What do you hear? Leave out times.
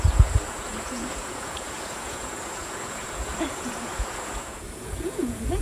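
Steady high-pitched insect drone over outdoor background.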